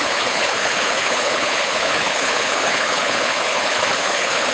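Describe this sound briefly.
Steady rush of flowing water.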